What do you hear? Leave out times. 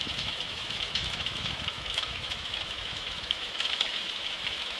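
Torrential rain pelting corrugated roofing: a dense, steady hiss of countless drop impacts.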